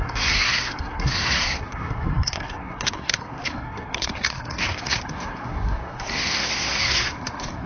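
Via ferrata gear on a steel safety cable: metal clicks and rattles of carabiners, with several rasping scrapes about half a second to a second long, and scuffing steps on rock.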